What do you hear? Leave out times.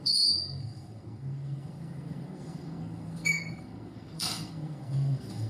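Clinks of mussel shells and a metal fork against a metal cooking pot while eating mussels.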